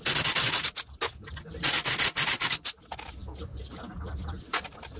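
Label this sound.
impact driver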